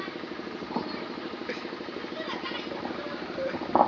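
A small engine running steadily, a low pulsing drone, with faint voices in the background.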